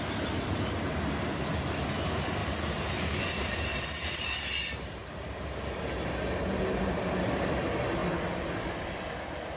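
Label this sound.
freight train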